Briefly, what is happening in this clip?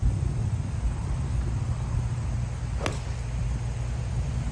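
A golf club striking a ball off the tee with a sharp crack, amid wind rumbling on the microphone and a few brief voices.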